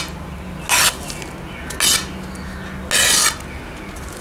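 A utensil scraping across a ceramic plate in short strokes about once a second, pushing chopped kiwi and strawberry slices off into a bowl.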